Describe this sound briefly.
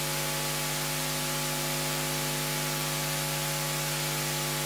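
Steady electrical mains hum: a low buzz with a ladder of overtones over faint hiss.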